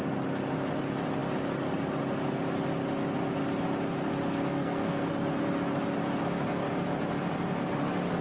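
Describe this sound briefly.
Chevrolet Silverado's 4.8-litre V8 through a loud aftermarket exhaust, heard from inside the cab, pulling hard at high speed, with wind and tyre noise beneath. The engine note climbs slowly and steadily as the truck accelerates toward 120 mph.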